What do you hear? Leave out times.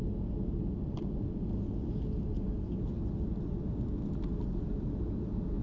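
Jet airliner cabin noise while taxiing, heard at a window seat over the wing: a steady low rumble of the engines and rolling.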